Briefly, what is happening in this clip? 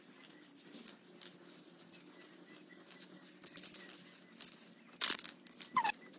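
Rust-Oleum aerosol spray-paint can hissing in short passes over steel diamond plate, with scattered light clicks.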